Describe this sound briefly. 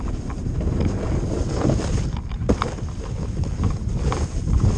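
Wind buffeting the microphone of a camera carried by a downhill skier, over the hiss of skis sliding on packed snow.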